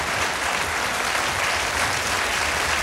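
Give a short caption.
Large audience applauding.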